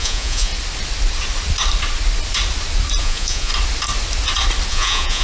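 Light, sharp metallic clicks and ticks from hand tools working on the old Gravely flathead engine, irregularly spaced about a dozen times, over a low steady hum.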